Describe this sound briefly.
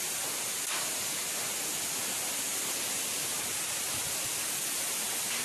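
Steady rushing hiss of a waterfall.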